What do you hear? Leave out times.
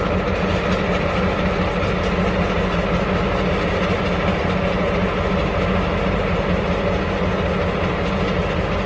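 Diesel locomotive engine running steadily at idle with a constant drone.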